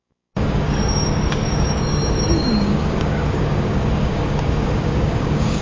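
Steady road and engine noise of a car driving in city traffic, heard from inside the cabin, with a faint high-pitched whine that comes and goes. The sound cuts out completely for about half a second right at the start.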